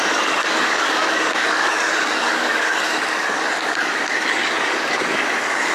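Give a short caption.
Battery-powered toy RC side-by-side, a 12.8-volt four-wheel-drive, driving along: a steady whir from its small electric motors and gears, with its wheels rattling over the road and brick pavers and scattered small clicks.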